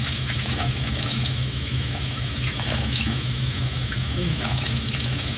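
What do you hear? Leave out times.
Tap water running steadily from a faucet into a sink, splashing over a foam bath toy as it is rinsed by hand.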